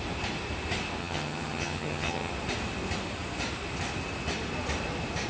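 Workshop machinery running steadily: an even hum with a faint high whine and a regular tick a little over twice a second.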